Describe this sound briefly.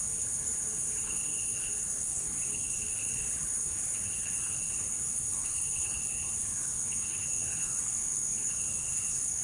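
Steady high-pitched drone of a chorus of crickets and cicadas.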